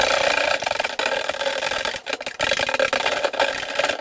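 Wooden stir stick scraping and churning through paint in a metal gallon can. It is stirred vigorously and without pause to mix the settled solids back into the liquid.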